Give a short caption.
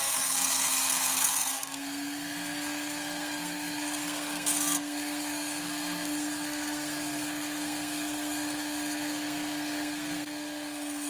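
Flex-shaft rotary tool spinning a small Dremel-style milling cutter into a workpiece held in the lathe chuck. The motor's steady whine sags in pitch each time the cutter bites, with bursts of cutting noise several times over the first two-thirds.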